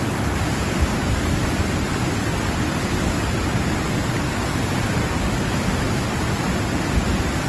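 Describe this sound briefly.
Small river waterfall pouring over rocks into a pool: a steady rushing of water.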